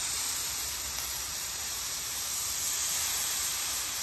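Denver steaks sizzling steadily as they sear in hot oil on a flat-top griddle at about 430°F.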